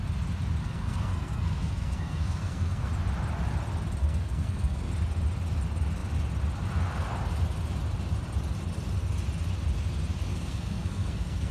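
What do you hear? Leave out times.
Freight train of covered hopper cars rolling past at a grade crossing: a steady, heavy rumble of steel wheels on the rails.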